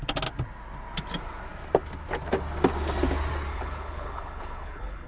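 Car cabin sounds as the driver gets out: a run of small clicks and knocks over a low steady engine hum, then one loud thump near the end as the car door is shut.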